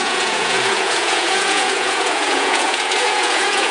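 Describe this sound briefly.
Several small electric radio-controlled racing boats running together around the pool: a steady mixed whine of their motors and propellers.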